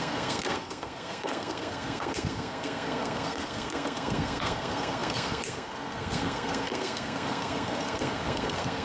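Cutters snipping through plastic pneumatic air lines: a string of sharp snips at uneven intervals, the loudest about half a second in, with light handling of tubing and wires between.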